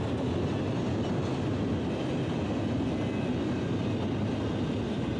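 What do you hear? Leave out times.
Double-stack container train rolling past, its steel wheels running steadily on the rails.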